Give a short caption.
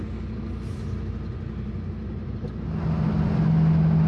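Mercedes-Benz Axor 1933 tractor unit's six-cylinder diesel engine running steadily under way, heard from inside the cab together with road noise.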